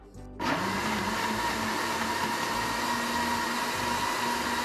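Tefal countertop blender switched on about half a second in, its motor running steadily at high speed with a steady whine as it blends a smoothie of soaked dates, banana and almond milk.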